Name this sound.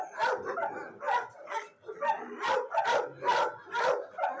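dog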